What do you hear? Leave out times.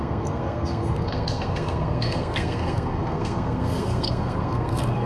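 A person eating noodles with chopsticks: chewing.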